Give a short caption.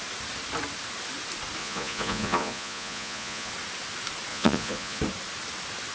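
Lengths of green bamboo knocking and clattering against each other and the rock as poles are handled and laid in place. There are a few short hollow knocks.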